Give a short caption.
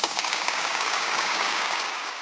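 Large audience applauding.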